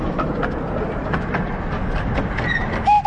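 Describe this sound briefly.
Miniature steam locomotive running along the track, with a steady rattle and sharp clicks of the wheels over the rail joints.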